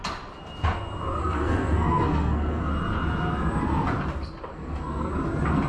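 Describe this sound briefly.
Goods being loaded into a truck trailer.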